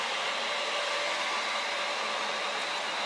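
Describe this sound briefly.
Class 350 Desiro electric multiple-unit train passing at speed: a steady rush of wheels on rail with a thin high whine running through it.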